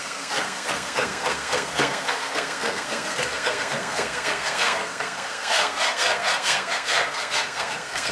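A heat gun blowing with a steady hiss and a faint whine, while a scraper rasps through the softened old undercoating on a 1970 Dodge Challenger steel fender. The scraping comes in quick repeated strokes, thickest in the second half.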